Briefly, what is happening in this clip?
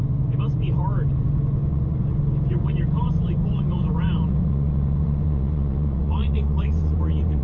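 Semi truck's diesel engine droning steadily, heard from inside the cab while driving. The drone dips briefly and steps in pitch a few times, as at gear changes.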